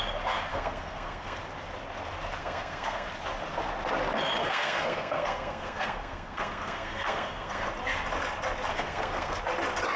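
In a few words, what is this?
city ambience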